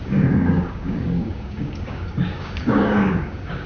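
Two puppies growling in play while tugging on a rope toy. There are several low growls, the longest about half a second in and about three seconds in, with shorter ones between.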